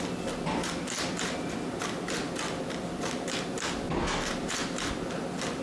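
Quick irregular crinkling and clicking from a plastic bag rubbing against a cake turntable as it is turned, with two louder knocks about half a second in and about three and a half seconds in. The noise is easy to mistake for a worn turntable wheel; it comes from the bag.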